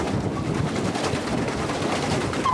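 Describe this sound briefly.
Steady low rushing noise of a small boat moving along a lake, with short, high chirps now and then, like birds calling.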